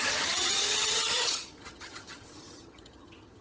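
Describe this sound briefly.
Ozito cordless drill enlarging a hole in the wooden side of a seat box to 8 mm, in two runs.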